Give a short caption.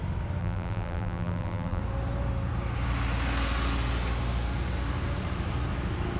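Engine of a small open-sided passenger vehicle running, with road noise.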